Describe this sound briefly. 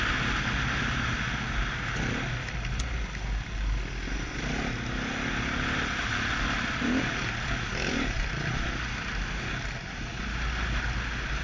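Dirt bike engine running as the bike is ridden along a bumpy dirt trail, heard from a helmet camera with wind rumble on the microphone and clatter as the bike goes over bumps.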